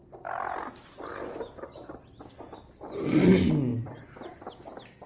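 Newly hatched chicks peeping in short, high, falling chirps, with the broody mother hen giving a louder, lower cluck about three seconds in.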